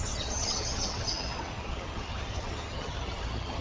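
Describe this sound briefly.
Birds chirping: many short, high calls, one after another, over a steady low outdoor background noise.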